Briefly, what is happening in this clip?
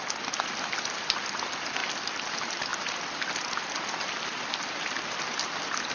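Steady rain falling on leaves: an even hiss dotted with many small drop ticks.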